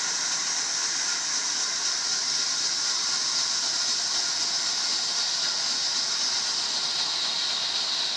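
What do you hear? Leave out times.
Sawmill band saw running and ripping a thick timber beam lengthwise: a steady, loud whine and hiss of the blade cutting through the wood.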